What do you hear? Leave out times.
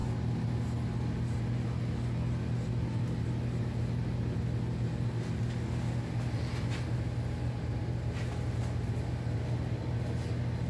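A steady low mechanical hum from a running machine, holding one even pitch throughout.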